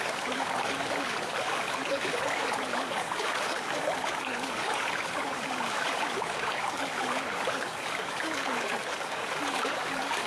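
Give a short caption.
Steady running water, like a babbling stream, with a dense trickling texture that never breaks.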